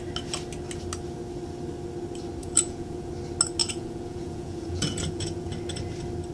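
Scattered light clicks and clinks of kitchenware against a glass mixing bowl as beaten egg is poured in from a small bowl, the sharpest about two and a half seconds in. A faint steady hum runs underneath.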